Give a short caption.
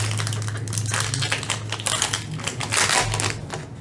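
Foil trading-card pack wrappers crinkling and tearing as a hobby box is opened and a pack is ripped open.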